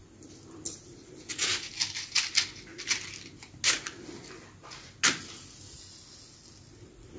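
A match scratched repeatedly along the striking strip of a matchbox: a quick run of short, faint rasps, the last and loudest about five seconds in as the match catches.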